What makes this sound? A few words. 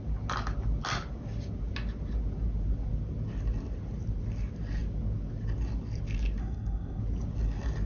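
slime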